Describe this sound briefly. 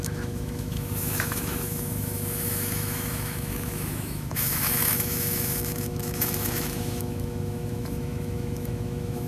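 Wind rumbling on the microphone outdoors while a copper radial tie wire is soldered.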